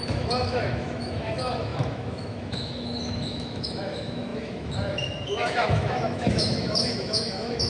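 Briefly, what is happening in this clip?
A basketball bouncing on a hardwood gym floor during play, with players' shouts carrying through the large, echoing hall.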